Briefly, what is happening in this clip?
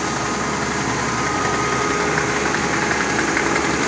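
Kubota KAR90 rice combine harvester running steadily, its engine and threshing machinery making a continuous hum, with rice grain pouring from its unloading auger.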